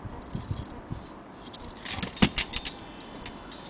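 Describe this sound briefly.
Irregular metallic clicks and clinks from an antique brass Vienna wall clock movement and its case being handled.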